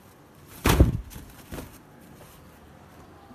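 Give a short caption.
Fabric laundry bag being handled.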